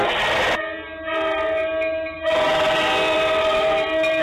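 MBTA commuter rail diesel locomotive sounding its air horn on its approach: a loud, steady blast of several held notes that swells about two and a half seconds in, after a noisy rush of the oncoming train.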